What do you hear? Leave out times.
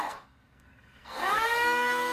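DeWalt DCP580B 20V MAX brushless cordless planer running and cutting along a wooden board with a steady whine.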